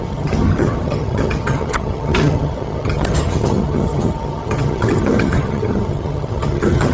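'Back to the Features' fruit machine being played: irregular clicks from its push buttons and its reels spinning and stopping, over a faint steady tone from the machine.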